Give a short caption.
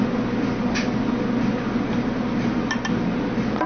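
Rubber spatula scraping cake batter out of a stainless steel mixing bowl into a glass coffee mug, with a few sharp clinks of metal on glass.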